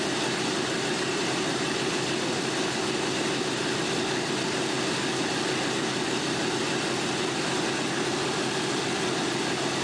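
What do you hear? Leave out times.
Boeing B-17's Wright R-1820 Cyclone nine-cylinder radial engines running steadily on the ground, propellers turning, loud and unchanging throughout.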